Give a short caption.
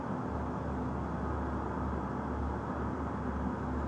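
Steady rumble of distant city traffic, an even wash of noise with no changes. The fireworks' bangs do not come through as separate reports.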